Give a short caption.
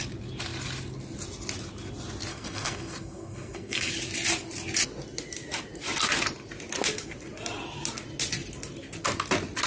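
Dry leaves, paper and firewood being fed into the firebox of a clay mud stove (mati chula) while it is lit: irregular rustling, crinkling and sharp clicks and knocks of wood.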